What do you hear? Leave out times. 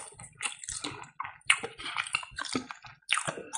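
Close-miked chewing of breaded fried cheese.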